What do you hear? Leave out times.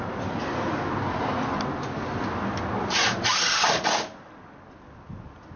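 Cordless drill driving a self-tapping screw into the side profile of a retractable screen door.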